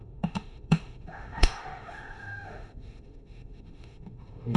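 A rooster crows once, a long call starting about one and a half seconds in. Around it come a few sharp metal clicks and knocks from a hand tool on a car starter motor's casing, the loudest a single knock just as the crow begins.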